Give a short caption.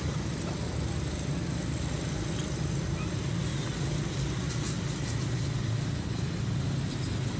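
Steady low outdoor background rumble.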